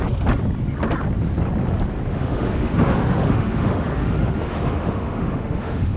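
Wind buffeting the microphone of a GoPro Hero 7 Black, a steady loud rumble, from the airflow of riding.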